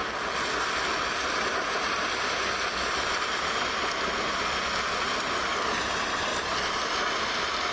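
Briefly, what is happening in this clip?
Truck-mounted wood chipper on a MAN truck running steadily, its engine and chipping drum making a loud, even noise as the crane feeds branches.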